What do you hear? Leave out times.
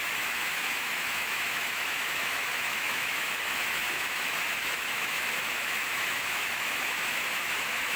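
Heavy rain falling steadily onto a wet concrete yard: an even, unbroken hiss of rain.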